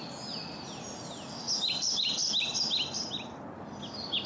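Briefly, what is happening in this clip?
Birds singing.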